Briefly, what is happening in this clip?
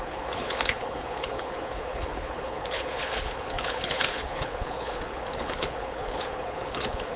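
A steady background hum, with short, faint scratchy strokes scattered through it: a paintbrush working across paper.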